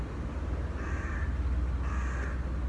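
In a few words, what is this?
crow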